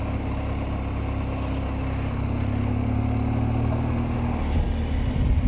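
Motorcycle engine running at low speed on a gravel road, a steady hum that turns rougher and a little louder about four and a half seconds in.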